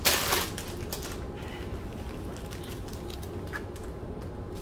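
Small plastic zip bags of diamond-painting drills rustling and clicking as they are picked up and set down on a fabric sheet, with a louder crinkle a fraction of a second in and faint scattered clicks after.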